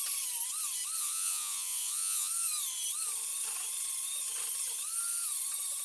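Electric angle grinder hollowing the inside of a wooden bowl: a high motor whine that repeatedly dips in pitch and recovers as the disc bites into the wood and eases off, over a steady hiss of cutting.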